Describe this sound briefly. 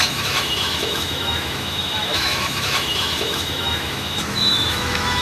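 Oil sizzling in an iron karahi as a luchi deep-fries, over a steady low rumble.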